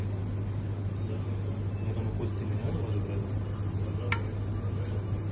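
Steady low mechanical hum of kitchen machinery, with one sharp click about four seconds in as a knife sets a slice of roast beef onto a steel tray.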